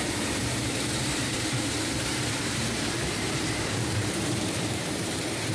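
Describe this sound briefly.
Märklin H0 model trains running on the layout's tracks: a steady whir of small electric motors and rumble of wheels on the rails.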